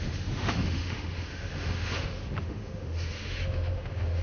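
Jet ski engine running with a steady tone, water washing and slapping against the hull, and wind buffeting the microphone.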